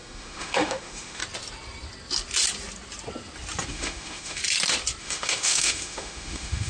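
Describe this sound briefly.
Dry bamboo being split and snapped with a knife and by hand.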